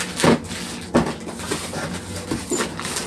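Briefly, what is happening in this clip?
Cardboard shipping box being handled and opened: flaps rustling and scraping.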